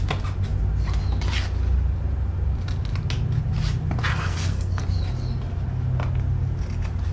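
Pink-handled scissors making several separate snips, trimming excess grosgrain bias binding off the edge of a translucent plastic sheet, over a low steady hum.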